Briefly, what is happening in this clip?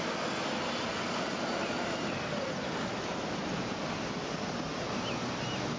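City street traffic with a red London double-decker bus driving past, its engine a low steady hum. Heavy wind noise on the microphone covers much of it.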